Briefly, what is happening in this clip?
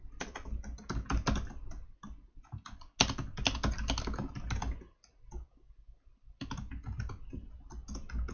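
Typing on a computer keyboard.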